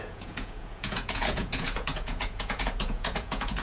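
Computer keyboard typing: a fast run of key clicks, densest from about a second in, as a name is typed.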